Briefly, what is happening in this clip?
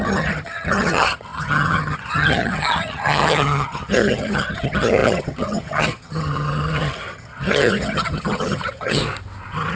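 Entlebucher Mountain Dogs play-growling as they tug on a toy: a steady run of short growls, one after another, the playful growling of a tug-of-war game.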